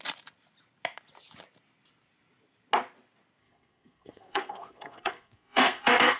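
Trading-card pack wrapper crinkling and tearing as cards are handled: a string of short, crisp rustles, with the loudest few close together near the end.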